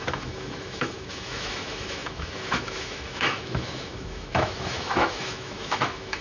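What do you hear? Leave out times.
Irregular clicks, taps and knocks of a disassembled Toshiba Satellite C660D laptop's plastic case and small parts being handled and set down on a workbench, some of them sharp.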